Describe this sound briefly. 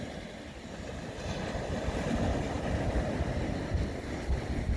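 Small waves breaking and washing up onto a shingle beach.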